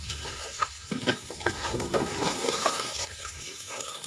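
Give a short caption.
Sliced carrots sizzling in hot oil and fried spice paste in a wok, stirred with a metal spatula that scrapes and clinks against the pan again and again.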